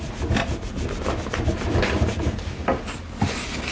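Damp kitchen sponge rubbed back and forth on a painted drawer front, wiping off chalk-marker drawing: faint, irregular scrubbing strokes.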